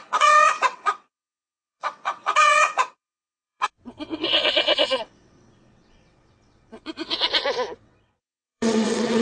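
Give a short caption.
A run of animal sounds.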